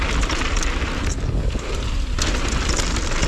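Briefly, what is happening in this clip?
Wind buffeting the action camera's microphone as a mountain bike runs fast down a dirt trail, with tyres rolling over loose dirt and the bike rattling and clicking. The noise shifts abruptly a few times.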